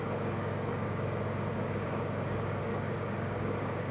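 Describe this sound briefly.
A steady, unchanging hum with a faint hiss underneath.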